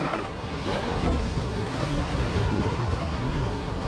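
Ocean surf washing and churning against the concrete blocks of a breakwall, with a steady low rumble of wind buffeting the microphone.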